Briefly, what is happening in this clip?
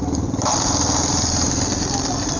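Electric hand drill running with a 3/16-inch bit, boring into the stuck pilot air screw in an aluminium motorcycle carburetor so the hole can be re-threaded.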